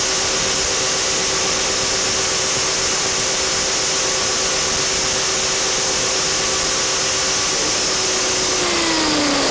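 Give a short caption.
T-Rex 600 RC helicopter heard up close from its onboard camera: a steady, loud high-pitched whine of the motor, gears and rotors in flight.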